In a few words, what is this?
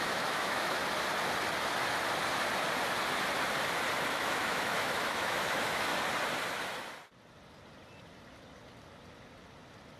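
stream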